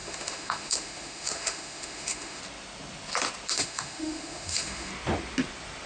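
Blue masking tape being handled and pressed along the leather of a trainer: faint scattered crackles and clicks, with a few sharper clicks about halfway through.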